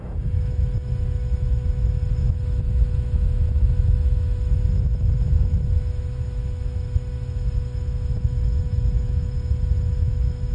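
Wind buffeting and rumbling over the onboard camera's microphone on a Skywalker 1900 electric FPV plane in flight. A steady motor whine at constant pitch comes in about half a second in.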